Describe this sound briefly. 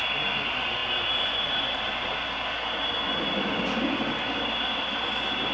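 HO scale model train of tank cars running on the layout track, a steady whirring rumble of wheels and motor with a thin high whine over it.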